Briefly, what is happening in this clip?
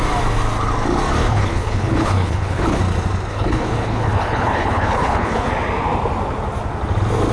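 Suzuki EN125 motorcycle's single-cylinder four-stroke engine running under way.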